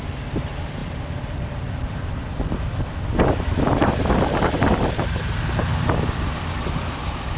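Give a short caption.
Low, steady vehicle engine rumble with wind buffeting the microphone.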